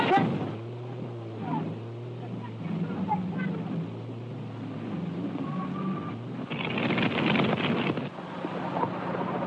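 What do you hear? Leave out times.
Engine of an early-1930s open touring car running steadily as it drives, heard on a worn old film soundtrack.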